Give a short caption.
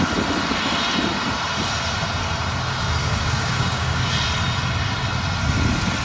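Claas Lexion 770 TT combine harvester threshing rapeseed while unloading on the go, with a tractor and grain cart running alongside: a steady engine drone with a constant high whine over it.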